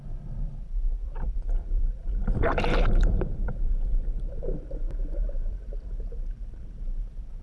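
Underwater water noise on a camera as a spearfisher swims with a speargun: a steady low rumble of water moving over the housing, with a loud gurgling rush of water and bubbles about two and a half seconds in, then scattered small gurgles and clicks.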